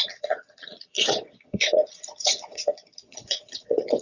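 A black Labrador retriever licking and chewing at a mound of raw meat: wet smacking and licking sounds in short, irregular bursts.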